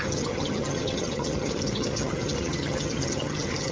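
Water running and swirling over black sand in a plastic gold pan fed by a gold-separation machine, steady, with scattered small drips and splashes.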